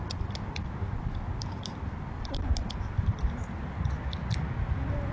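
Backyard outdoor sound: scattered short, high chirps and ticks over a steady low rumble, with a slightly longer chirp near the end.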